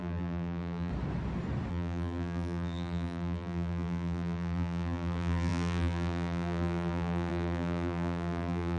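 Budd M3 electric multiple-unit train moving alongside the platform, giving a steady rumble and motor hum. There is a short burst of air hiss about five and a half seconds in, after which it grows a little louder with a higher hum.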